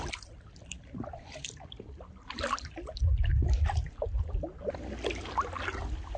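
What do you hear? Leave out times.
Inflatable kayak being paddled: water splashing and trickling off the paddle blades in irregular strokes.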